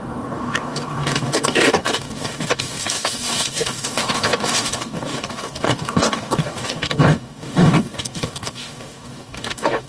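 Irregular clicks, clatters and rustling of small objects being handled and set down at a nail station, with the sharpest knock about five and a half seconds in.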